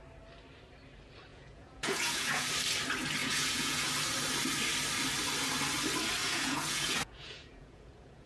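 Bathroom sink tap running hard, water splashing into the basin while the face is rinsed. It comes on suddenly about two seconds in and is shut off suddenly about five seconds later.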